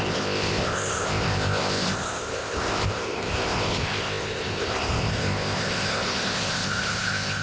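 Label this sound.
bus engine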